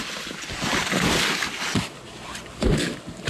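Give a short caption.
Rustling and crinkling of a Dutch army hooped bivy bag's waterproof camouflage fabric as it is pulled and smoothed by hand, in several bursts.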